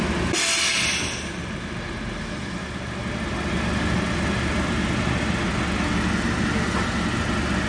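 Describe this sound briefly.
Neoplan AN440LF-ETB trolley bus moving through its yard with a steady electric hum.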